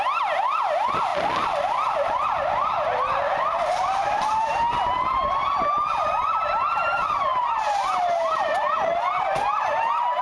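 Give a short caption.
Police van sirens sounding together.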